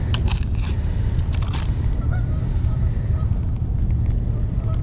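Steady low wind rumble on the microphone, with a few sharp clicks in the first two seconds. Faint, short honking bird calls repeat every second or so from about two seconds in.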